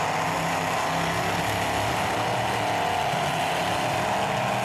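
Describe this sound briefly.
Demolition derby truck engines running hard at high revs, their pitch wavering and rising as the drivers floor them while pushing against each other.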